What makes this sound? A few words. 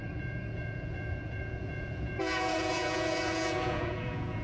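train horn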